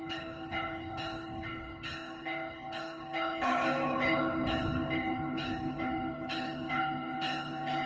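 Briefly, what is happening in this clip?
Orthodox church bells ringing a peal: a rapid, regular run of small bell strokes over steadily ringing tones.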